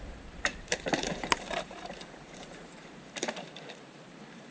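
A few sharp snaps and crackles of dry twigs and crusted snow, about five close together in the first two seconds and one more about three and a half seconds in, over faint wind rumble that dies away.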